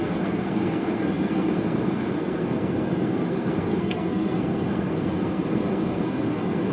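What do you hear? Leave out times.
Steady car cabin noise while driving: the engine running evenly and the tyres rolling on a slushy, snow-covered road, heard from inside the car.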